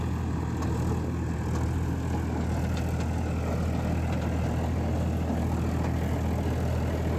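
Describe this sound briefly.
Escorts Digitrac tractor's diesel engine running steadily under load as it drives a rotavator through dry stubble, with the noise of the working rotavator under it.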